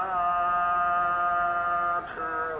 Morning prayer accompanied with the singing of roosters in Çıralı village